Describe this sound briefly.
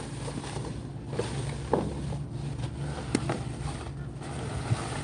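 Plastic bags and crushed plastic water-bottle packaging rustling and crinkling as hands rummage through dumpster trash.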